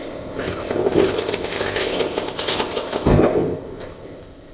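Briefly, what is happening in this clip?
Granite stones knocking and scraping on the steel table of a hydraulic stone splitter as they are shoved into place, with sharp knocks scattered throughout. Under them the machine hums steadily.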